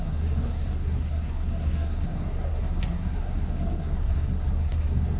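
Bus engine running with a low, steady drone, heard from inside the passenger cabin, with a few light clicks about two and a half and four and a half seconds in.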